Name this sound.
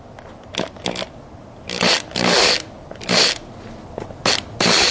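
power drill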